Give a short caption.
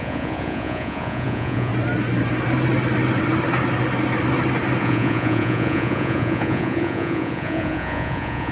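Komatsu PC70 hydraulic excavator digging a trench.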